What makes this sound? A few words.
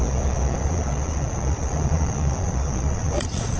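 golf club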